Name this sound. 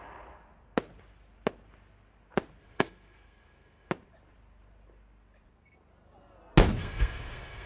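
firework shell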